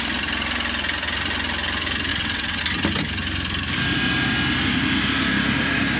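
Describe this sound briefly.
A motor vehicle running on the road.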